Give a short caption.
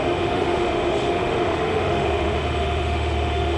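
John Deere 4020 tractor engine running, heard from inside its cab.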